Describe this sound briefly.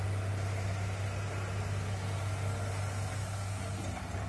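Tracked hydraulic excavator's diesel engine running steadily under load as it digs a ditch.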